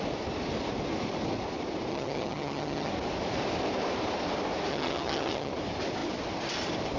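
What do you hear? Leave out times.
Indian Railways express passenger train running at speed through a rock tunnel, heard close from the side of a coach: a steady, loud rumble and clatter of wheels on rails.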